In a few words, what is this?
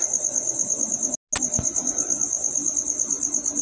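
insect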